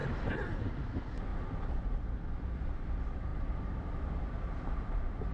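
Road and engine noise inside a moving Jeep: a steady low rumble with a faint steady whine.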